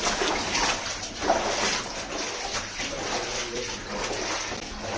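Footsteps scuffing and splashing on the wet floor of a narrow mine tunnel, irregular, with one sharper step about one and a half seconds in.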